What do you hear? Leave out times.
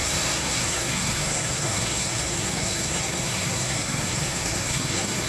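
Shvetsov ASh-62 nine-cylinder air-cooled radial aircraft engine running just after a cold start.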